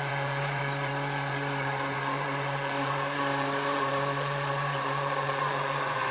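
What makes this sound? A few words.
RC boat motor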